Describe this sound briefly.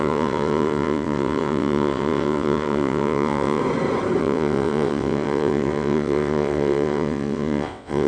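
Propane brazing torch with a large nozzle burning with a loud, steady rush while it heats a copper workpiece for hard brazing.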